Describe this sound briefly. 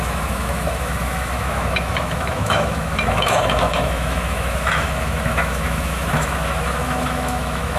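Volvo EC210BLC excavator's six-cylinder diesel engine running steadily while the machine digs, with scattered sharp knocks and cracks from the bucket working the ground.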